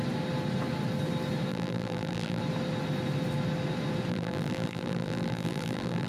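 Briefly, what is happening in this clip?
Steady cabin noise inside an Airbus A321neoLR airliner: an even rushing hum of air and machinery with a few faint steady whine tones.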